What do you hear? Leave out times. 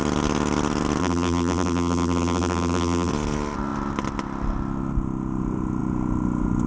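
Honda Ruckus 49 cc single-cylinder four-stroke scooter engine running at a steady cruising pitch.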